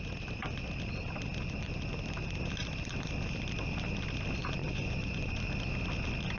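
Campfire burning quietly, with a few faint crackles and pops, over a steady high-pitched tone.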